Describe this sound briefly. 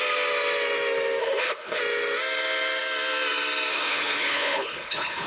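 Steam locomotive approaching with a dense, regular rhythm of exhaust and rail noise.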